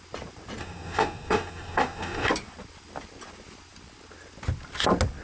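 A few irregular wooden knocks and clicks as a man shifts about on wooden scaffolding planks; the sharpest pair comes about four and a half seconds in.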